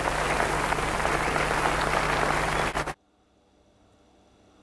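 Crowd applause, a dense clatter of many hands clapping, cut off abruptly about three seconds in, leaving only a faint hiss.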